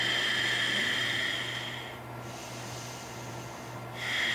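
A woman breathing slowly and softly in and out through her nose: one long breath that fades about two seconds in, a pause, then the next breath starting near the end.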